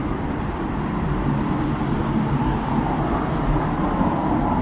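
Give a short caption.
City street traffic: vehicles passing by over a steady urban background.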